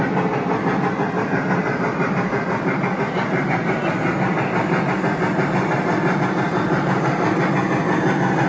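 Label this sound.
model train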